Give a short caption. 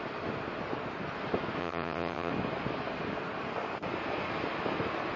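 Steady outdoor background noise heard from high above a port: an even hiss of wind and distant city sound with small crackles, and no distinct event.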